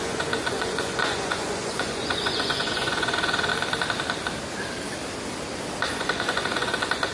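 Runs of quick, rhythmic ticks, each with a faint ringing pitch, fastest around the middle, stopping for about a second and a half and then starting again about two-thirds of the way in, over a steady background hiss.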